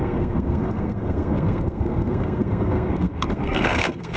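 Steady drone of a vehicle's engine and tyres on a wet road, heard from inside the cab. Near the end come two sudden rushes of spray as slush and road grime are thrown against the windshield.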